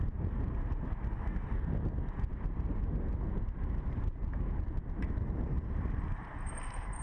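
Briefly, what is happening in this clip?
Steady low rumble of wind buffeting and tyre noise picked up by a chest-mounted GoPro on a moving bicycle, with a few light clicks.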